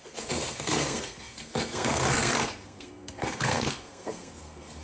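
Box cutter slicing through a cardboard shipping box and the cardboard being pulled open: three rasping cuts and rips, the middle one the longest, with light handling of the box between them.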